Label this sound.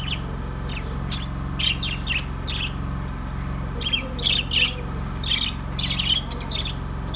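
budgerigar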